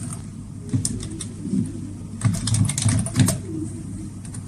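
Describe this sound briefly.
A paper mailer envelope and a folded yellow paper slip being handled and opened on a desk: irregular paper rustles and crinkles.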